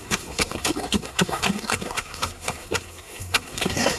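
Fast-setting fence-post cement mix soaked with water, fizzing and popping in the hole with irregular sharp pops several times a second: gas released as the mix reacts with the water.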